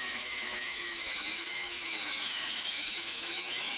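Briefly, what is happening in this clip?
Angle grinder with a cut-off wheel cutting through the truck's exhaust pipe, the motor's whine sagging and recovering again and again as the wheel bites.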